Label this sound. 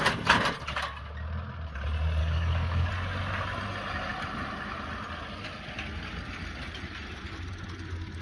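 tractor engine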